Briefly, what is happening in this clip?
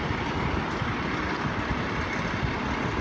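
Volvo fire engine's diesel engine running steadily as it reverses slowly into its bay.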